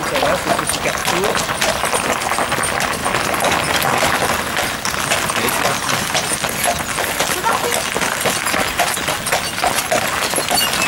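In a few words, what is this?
horse hooves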